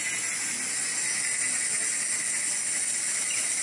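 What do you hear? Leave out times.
Mavic Deemax Ultimate rear hub's freehub buzzing as the wheel spins freely: its pawls click too fast to pick apart, making one continuous high buzz. The buzz starts suddenly and slowly fades over the rest of the time.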